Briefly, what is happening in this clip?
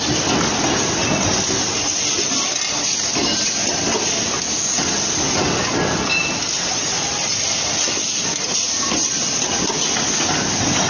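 Machinery din of an automated pressure cooker production line, with punch presses, robotic transfer arms and conveyors running together: a steady high hiss over a dense mechanical clatter with scattered knocks.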